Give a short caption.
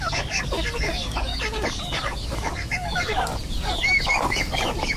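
Flock of free-range village chickens clucking and calling continuously while feeding.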